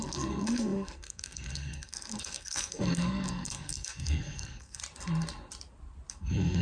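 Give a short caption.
Small foil packet being crinkled and picked at with the fingers in a struggle to tear it open: irregular crackling and clicking rustles.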